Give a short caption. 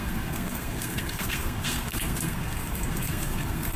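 Hands handling a raw whole chicken: faint wet squishing of the skin and scattered small sticky clicks as it is gripped and stood upright on a wooden board.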